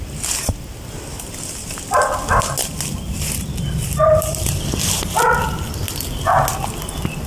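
A dog barking several times in short barks, starting about two seconds in, over scattered light clicks and crackles.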